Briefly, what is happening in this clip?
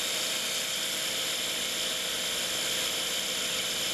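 Small KitchenAid food processor's electric motor running at a steady high whine as its blade churns heavy cream for butter.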